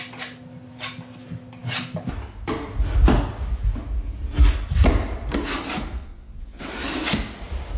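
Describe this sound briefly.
Metal putty knife scraping and spreading putty over wooden door casing in a long series of short strokes, with one sharp knock late on.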